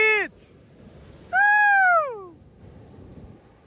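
A high voice-like call held briefly then dropping off, followed about one and a half seconds in by one longer call that arches and falls in pitch, ending a run of short calls.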